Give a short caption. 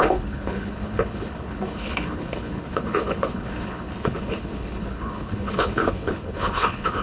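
Hands handling earphone packaging: irregular sharp clicks, taps and light rustles of a cardboard box insert and its contents.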